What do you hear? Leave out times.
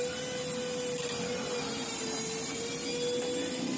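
A steady machine hum with a slowly wavering pitch, with a few light clicks and knocks of hand tools working on the scooter's plastic body and fittings.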